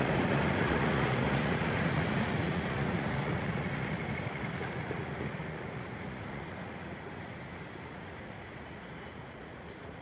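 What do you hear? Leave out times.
Class 37 diesel locomotives, English Electric V12 engines, hauling a test train past, with engine and wheel-on-rail noise. The sound holds steady.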